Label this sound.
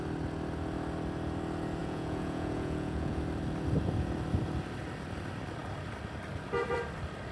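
bus horn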